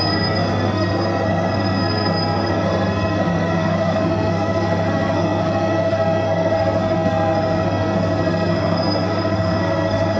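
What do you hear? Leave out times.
Helicopter in flight heard from inside the cabin: a steady low drone with several steady whines over it, unchanging throughout.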